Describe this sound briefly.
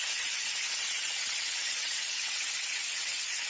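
Fish frying in hot oil in a pan: a steady sizzle.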